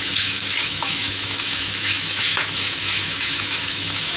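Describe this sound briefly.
Minced pork sizzling in a hot wok while a spatula stirs and scrapes it around the pan.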